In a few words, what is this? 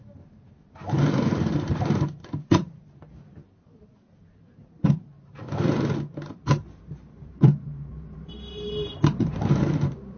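sewing machine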